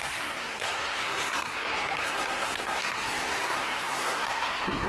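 Ice hockey skate blades scraping and carving across the ice, with a few sharp clacks of sticks striking the puck or ice.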